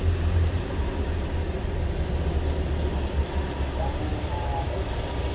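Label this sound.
traffic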